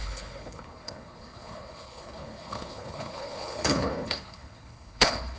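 Skateboard wheels rolling on pavement, with a short scrape along a wooden ledge about three and a half seconds in and a sharp clack of the board hitting the ground about a second later.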